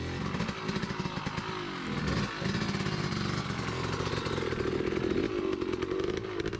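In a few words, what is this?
dirt bike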